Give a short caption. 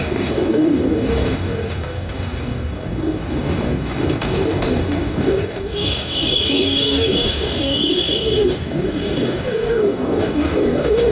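A flock of domestic pigeons cooing continuously, many low coos overlapping one another.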